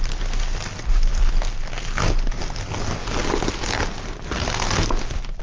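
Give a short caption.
Plastic courier mailer bag and bubble wrap crinkling and rustling as a bubble-wrapped package is worked out of the bag, with several sharper crackles.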